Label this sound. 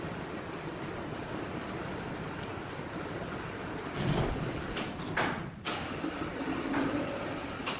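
sawmill machinery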